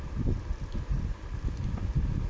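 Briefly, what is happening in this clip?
Rayon kurti gown being handled and unfolded on a table: fabric rustling over a steady low rumble on the microphone.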